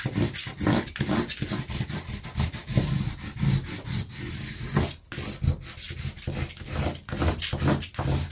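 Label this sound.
charcoal drawing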